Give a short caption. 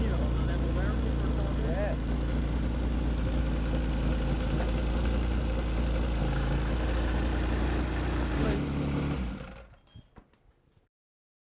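New race engine of a classic Mini running on its first start-up, idling steadily apart from an uneven stretch early on.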